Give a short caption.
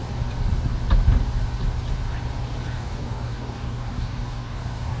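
Outdoor ambience.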